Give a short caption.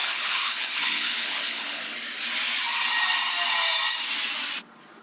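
A power tool cutting with a loud, harsh hiss whose pitch sags under load.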